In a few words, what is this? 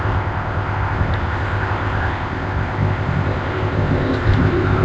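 aircraft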